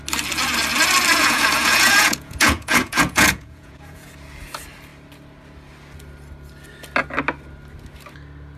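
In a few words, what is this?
cordless drill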